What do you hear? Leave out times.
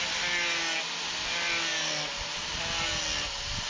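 Handheld electric grinder carving and smoothing redwood.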